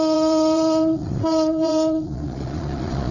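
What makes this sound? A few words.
horn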